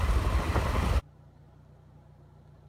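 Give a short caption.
Road and engine noise inside a moving vehicle.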